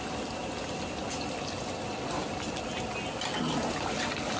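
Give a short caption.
A large karahi of kala bhuna curry simmers and is stirred with a long metal spatula.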